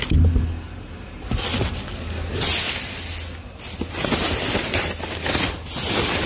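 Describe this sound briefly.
Plastic trash bags rustling and crinkling as they are handled and shifted about.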